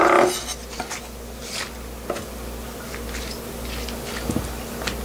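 Kitchen knife cutting green onion on a wooden cutting board. A short louder cut comes right at the start, followed by a few light taps and clicks as the knife and pieces are handled.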